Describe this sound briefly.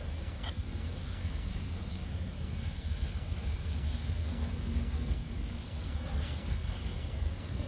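Freight train cars rolling past: a steady low rumble of wheels on rail, with scattered clicks and clanks.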